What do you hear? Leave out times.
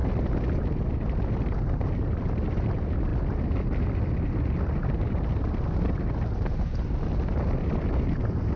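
Airflow of a hang glider in flight buffeting the microphone of a glider-mounted camera: loud, steady wind noise, heaviest and deepest in the low end.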